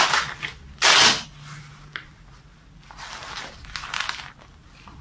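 Velcro strips of a waist-trainer belt ripping and rustling as the belt is handled and fastened, in several short noisy bursts, the loudest about a second in.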